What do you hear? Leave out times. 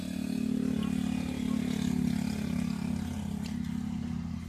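An engine-driven vehicle passing by.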